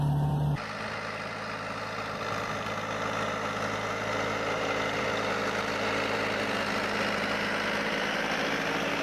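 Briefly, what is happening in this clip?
Mini tractor engine running under load while pulling a two-furrow plough through soil.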